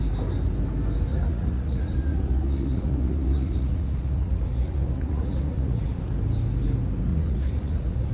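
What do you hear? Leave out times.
Outdoor tropical ambience: a steady low rumble with faint, repeated insect chirping and the odd bird call, as rain clouds approach.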